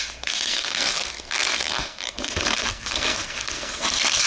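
Thin white wrapping bag crinkling and rustling in the hands as it is opened, in uneven crackly bursts.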